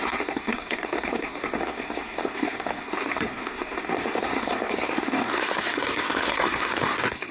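Heavy rain hitting a tent's fabric: a dense patter of drop impacts, with two louder single drops about one second and three seconds in.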